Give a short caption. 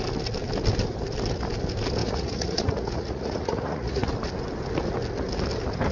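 Wind and road noise on a bicycle-mounted camera's microphone, a steady rumble with scattered faint clicks.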